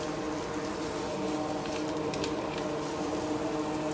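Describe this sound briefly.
Steady machine hum with a few faint ticks, alongside a large iron pot of meat stew simmering as salt is poured into it.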